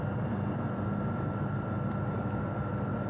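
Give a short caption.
Steady mechanical hum of room machinery with a faint high whine over it.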